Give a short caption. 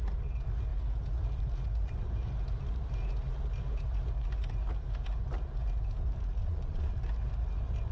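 Steady low rumble of wind buffeting the microphone and tyre noise from a bicycle rolling along a road.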